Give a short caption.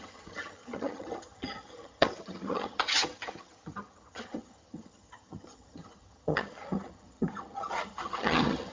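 Irregular footsteps, scuffs and knocks on wooden floorboards, with brief rustling of clothing, as a person is lifted and carried.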